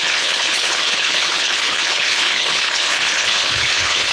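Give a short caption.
Chicken pieces sizzling as they fry in a pan, stirred with a spatula that knocks and scrapes against the pan now and then.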